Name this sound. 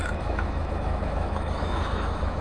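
fishing reel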